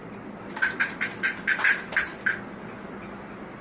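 A handheld beaded baby rattle being shaken: a quick run of about eight bright rattling clicks over a second and a half, starting about half a second in, over a low steady background.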